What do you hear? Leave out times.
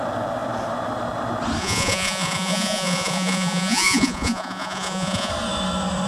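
Four brushless motors of a 5-inch FPV freestyle quadcopter (Apex Racing Hornet 2306.6 2555KV motors with HQ Ethix P3 props), heard from its onboard camera.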